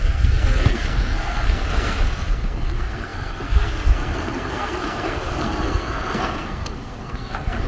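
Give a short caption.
Small sea waves washing onto a sandy beach, with wind rumbling on the microphone.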